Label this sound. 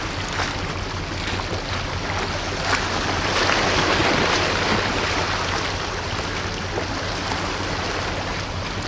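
water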